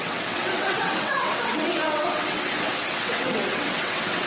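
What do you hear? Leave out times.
Steady rush of water from a wall waterfall pouring into an indoor pool, with children's voices coming and going over it.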